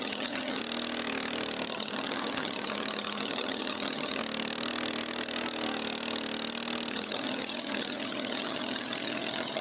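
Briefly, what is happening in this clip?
Arctic Cat 250 ATV engine running steadily at a constant pace while towing two snowboarders on ropes.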